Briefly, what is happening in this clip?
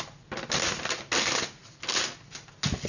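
Paper rustling and crinkling in quick irregular rustles as packing paper and a paper packing slip are handled in and over a cardboard shipping box.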